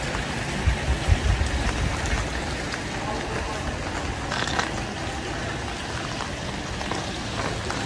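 Steady hiss of light rain and running water on wet pavement, with a few low thuds about a second in.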